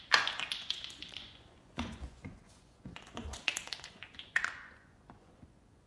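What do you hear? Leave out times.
Small plastic ball clattering and bouncing on a tile floor as a cat plays with it: two bouts of quick, sharp taps.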